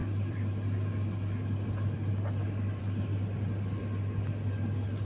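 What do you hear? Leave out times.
A steady low mechanical hum runs unbroken throughout.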